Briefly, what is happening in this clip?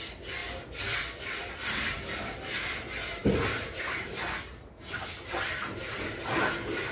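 Hand-milking a water buffalo into a steel bucket: a steady rhythm of milk squirts splashing into the pail.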